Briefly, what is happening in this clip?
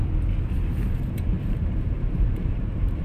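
Steady low rumble of a moving car heard from inside its cabin: engine and tyre road noise while driving.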